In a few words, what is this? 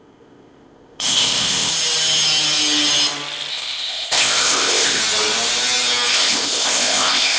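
angle grinder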